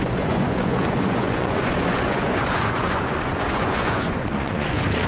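Loud, steady wind buffeting the microphone of a moving vehicle, with road noise underneath.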